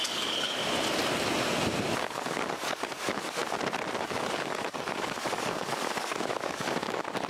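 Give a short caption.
Hurricane-force wind blowing with heavy rain, gusting and buffeting the microphone.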